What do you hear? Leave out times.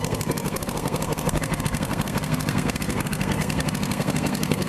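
Yamaha Tri-Zinger's small two-stroke engine running steadily on full choke just after a cold start.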